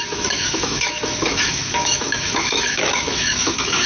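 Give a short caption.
Steel spoon stirring and scraping a tomato and ginger-garlic curry masala around a stainless steel pot, with irregular scrapes and clinks against the metal over the steady sizzle of the masala frying in oil.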